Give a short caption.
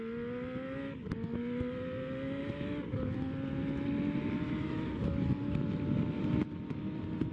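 Turbocharged Yamaha R1 inline-four motorcycle engine. It first runs at a steady high pitch.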